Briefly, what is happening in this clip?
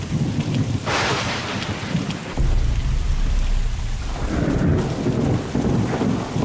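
Thunderstorm.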